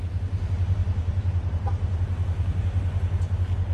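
Mercedes-Benz CL550's V8 engine idling: a deep, steady rumble with an even pulse.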